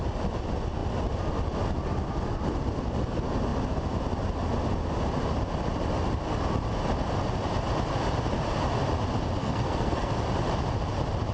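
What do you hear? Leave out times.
Wind rushing over a roof-mounted action camera on a Renault Clio 182 at track speed: a steady, low, unbroken rush with the car's running noise underneath.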